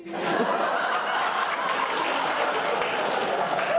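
A theatre audience laughing loudly, the laughter breaking out about a third of a second in and carrying on steadily.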